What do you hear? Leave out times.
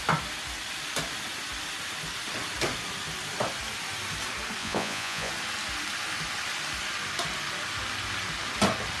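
Diced vegetables sizzling steadily in a hot frying pan.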